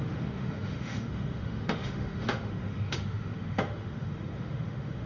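Meat cleaver chopping chicken pieces on a wooden stump block: about six sharp chops at an irregular pace, the strongest near the start and in the middle.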